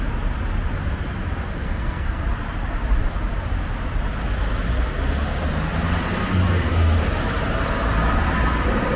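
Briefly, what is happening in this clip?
Road traffic.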